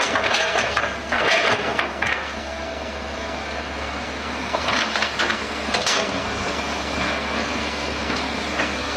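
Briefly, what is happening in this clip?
Hitachi hydraulic crawler excavator running steadily under load, with repeated bursts of scraping and rattling as its bucket digs soil and rocks and dumps them into a dump truck's bed.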